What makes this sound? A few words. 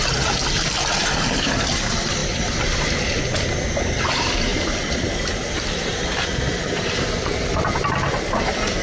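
running water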